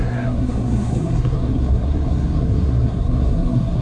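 Room tone: a steady low rumble with a faint constant hum.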